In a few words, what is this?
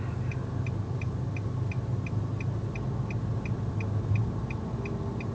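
car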